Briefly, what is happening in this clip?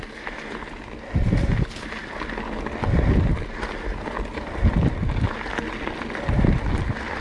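Mountain bike rolling along a dirt trail.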